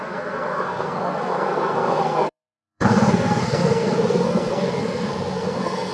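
A motor vehicle's engine running as it passes, growing louder over the first two and a half seconds. It is broken by a half-second dropout to silence, then comes back loud and slowly fades.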